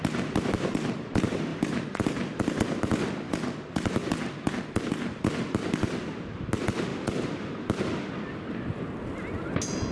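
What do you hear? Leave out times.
Pangu Fireworks 'Colorful City' consumer firework cake firing.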